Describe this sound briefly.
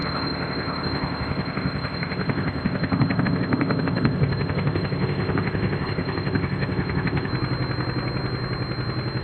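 Laser 180 four-stroke glow engine of a large-scale radio-controlled de Havilland Tiger Moth running steadily in flight.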